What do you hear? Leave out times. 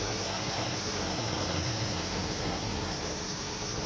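Tissue paper production machinery running: a loud, steady hiss with a low hum underneath.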